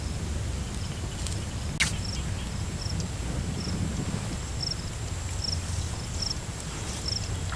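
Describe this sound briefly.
Outdoor field ambience.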